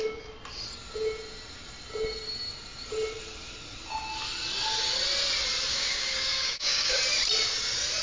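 Race timer start sequence: four short low beeps a second apart, then a higher start tone about three and a half seconds in. Then several small FPV quadcopters take off, their motors whining and wavering up and down in pitch over a steady hiss.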